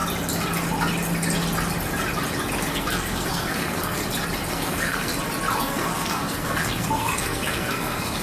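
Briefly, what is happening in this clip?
Steady trickle of water with scattered small drips.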